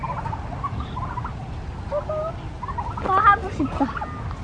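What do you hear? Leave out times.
Domestic turkeys calling at the fence: a run of short, wavering calls.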